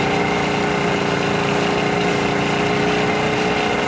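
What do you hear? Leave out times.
1970 Arctic Cat Panther 340's big single-cylinder two-stroke snowmobile engine running steadily while towing a caboose sled.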